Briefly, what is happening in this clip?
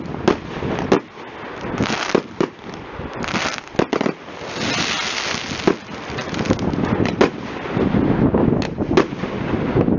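Fireworks display.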